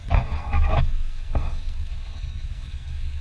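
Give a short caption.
Muffled low rumble of wind and water on a camera's waterproof housing as a kayak is paddled.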